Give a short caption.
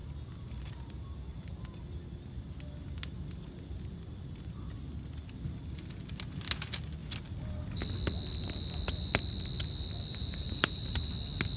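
Twig campfire crackling with sharp scattered pops.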